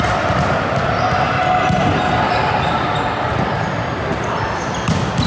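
A volleyball being struck during a rally: several sharp slaps of hands and arms on the ball, spread a second or more apart, over the steady chatter of players in a large gym.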